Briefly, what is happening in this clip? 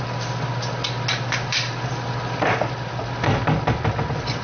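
A spoon stirring thick white bean chili in a stainless steel stockpot.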